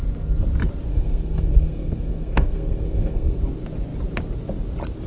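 Low rumble of wind on the microphone over a steady low hum, with a few short sharp clicks scattered through it.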